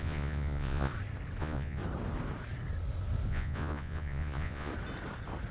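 Wind buffeting the microphone: a heavy, uneven low rumble with a rushing hiss. Near the end come two brief high-pitched chirps.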